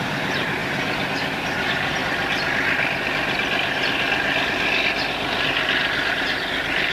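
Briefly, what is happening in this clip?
Alco RS-8 diesel locomotive of OSE class A.201 working hard as it pulls a passenger train away, its engine running with a steady pulsing hum that fades as the train draws off.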